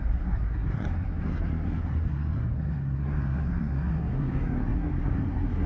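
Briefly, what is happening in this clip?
Motorbike engine running steadily while being ridden, under loud wind and road rumble.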